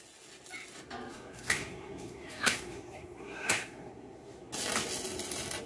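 Manual arc (stick) welding on a mild-steel handrail: three short sharp bursts about a second apart, then the arc crackling and hissing for about a second near the end.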